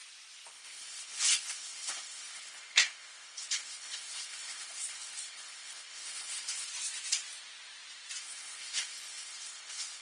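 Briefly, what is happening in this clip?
Bristle paintbrush scrubbing stain onto a rough-sawn wooden frame: irregular scratchy strokes with sharp clicks and taps scattered through.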